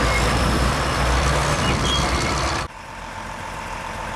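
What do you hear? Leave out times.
Heavy tractor engines running, heard in three joined field recordings.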